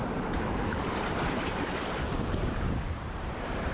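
Small surf waves washing up and back over the sand at the water's edge, with wind buffeting the microphone.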